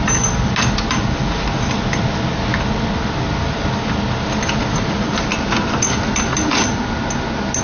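Scattered light metallic clinks and ticks, several with a short high ring, from hand tools and small steel parts handled at a BMX bike's rear axle. The loudest comes about two thirds of the way in, over a steady low hum.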